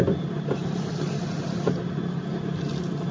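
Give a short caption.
Soft taps and clicks of canned peach slices being laid by hand into a dish of cream-covered graham crackers, over a steady low hum.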